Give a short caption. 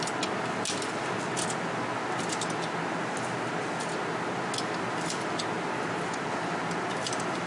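Small scattered clicks and handling noises over a steady background hiss.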